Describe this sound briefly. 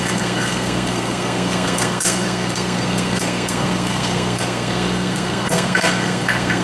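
Scattered small metallic clicks and taps as a screw and LED stars are handled against a slotted metal heatsink.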